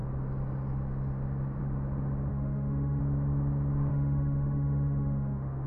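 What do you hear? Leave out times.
Car engine and road rumble heard from inside the cabin.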